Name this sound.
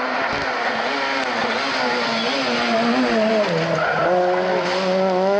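rally car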